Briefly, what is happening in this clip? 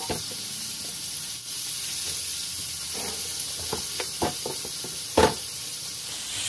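A knife chopping red onion on a plastic cutting board: a quick, uneven run of sharp taps.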